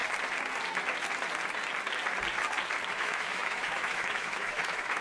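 Audience and performers applauding: many hands clapping in a steady, dense patter.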